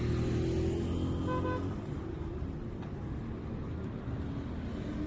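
Street traffic: motor vehicle engines running steadily, with a short car horn toot about one and a half seconds in.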